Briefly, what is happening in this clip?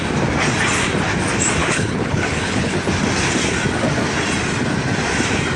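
BNSF coal train's cars rolling past: a steady rumble of steel wheels on rail, with a regular clickety-clack as the wheels cross the rail joints.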